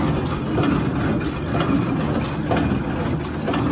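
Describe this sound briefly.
International 37 small square baler running behind a Farmall 400 tractor.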